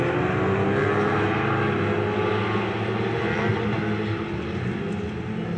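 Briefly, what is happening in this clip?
Several folk-race cars racing on a circuit, their engines revving up and down over one another as the pack works through the corners.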